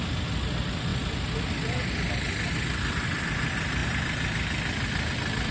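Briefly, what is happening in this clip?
Engines of cars and vans idling in a stationary traffic queue, a steady low rumble.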